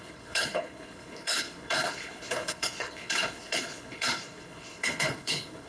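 A spoon stirring in a stainless cooking pot, making a string of sharp, irregular clinks and knocks against the metal.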